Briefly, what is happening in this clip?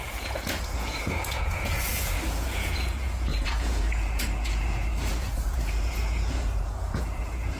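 A towel rubbing the wet coat of a newborn foal lying in straw, a steady rustling to dry and stimulate it after birth.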